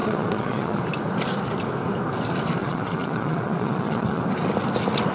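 Scattered faint clicks and crunching of handling close to the microphone, over a steady low background noise, with a sharper cluster of clicks near the end.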